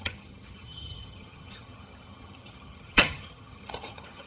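A low steady hum, with one sharp knock about three seconds in, as the plastic box grater bumps against the plate between strokes of grating beetroot.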